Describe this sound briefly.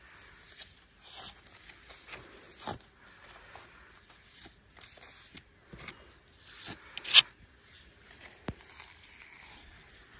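Flat white scraper smearing thick, sticky apple salt paste onto the bark of a weathered wooden post: faint, irregular tearing and scraping of the paste, with scattered clicks of the blade on the wood.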